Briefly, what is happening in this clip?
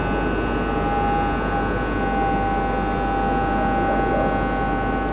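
Steady electrical hum made of several held tones, the strongest a mid-pitched tone.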